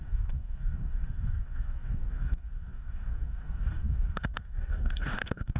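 Heavy wind rumble on an action camera's microphone while a tube is towed at speed over the sea, with the hiss of spray. Near the end comes a quick run of sharp splashes and knocks as water hits the camera.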